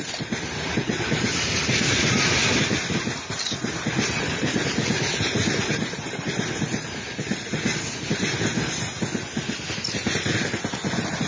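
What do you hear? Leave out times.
Freight train hauled by 2ES5K "Ermak" electric locomotives passing close by. The locomotive horn sounds as it nears.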